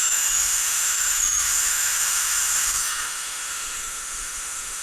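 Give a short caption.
Dental drill whining at a high, steady pitch as it cuts into a decayed molar, over a steady hiss of air and water spray.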